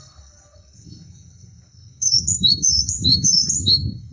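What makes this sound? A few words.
cinereous tit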